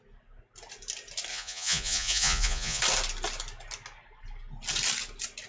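A trading-card pack's wrapper being torn open and crinkled in the hands: dense crackling starts about half a second in, is loudest around the middle, and comes again briefly near the end as the cards are pulled out.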